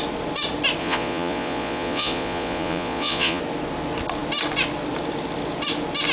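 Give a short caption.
Zebra finches calling: short, nasal beeping calls repeated at irregular intervals, often two or three in quick succession.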